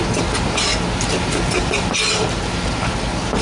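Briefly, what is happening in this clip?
Irregular clicks, taps and scrapes of a knife working small gizzard shad on a cutting board, over a steady low hum.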